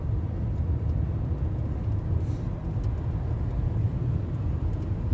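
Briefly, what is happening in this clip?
A car driving, heard from inside the cabin: a steady low rumble of engine and tyres on the road, unchanging throughout.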